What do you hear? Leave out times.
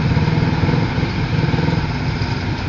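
Suzuki Raider 150 Fi's single-cylinder engine running steadily at idle and low speed in stop-and-go traffic.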